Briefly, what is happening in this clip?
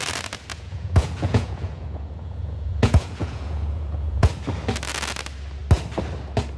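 Black Cat "Don't Tread On Me" fireworks cake firing.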